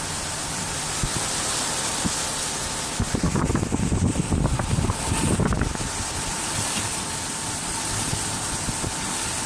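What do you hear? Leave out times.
Automatic wood lathe running as it turns a wooden handle: a steady hiss with a faint steady whine.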